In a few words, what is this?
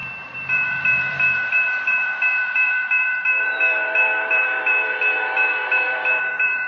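crossing bell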